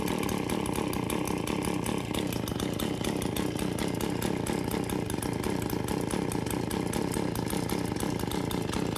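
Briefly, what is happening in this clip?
Echo PB-2620 handheld leaf blower's two-stroke engine running steadily after a cold start.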